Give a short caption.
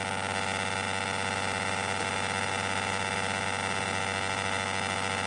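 Suzuki Raider 150 single-cylinder four-stroke engine held at high revs through a straight exhaust during a stationary burnout, rear tyre spinning on the road.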